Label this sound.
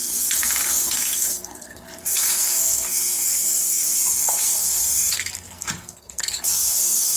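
spray can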